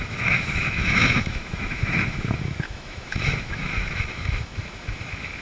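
Mountain bike ride heard from a helmet-mounted camera: an uneven rumble from the tyres and wind on the microphone, with a steady high buzz that fades in and out.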